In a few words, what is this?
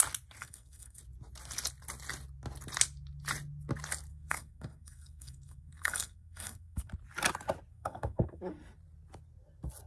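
slime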